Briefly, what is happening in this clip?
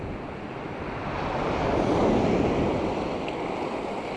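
Sea surf breaking on a sandy shore.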